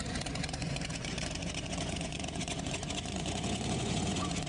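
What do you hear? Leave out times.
Hot rod engine running steadily at a fast idle, loud and even throughout, with small swells in pitch.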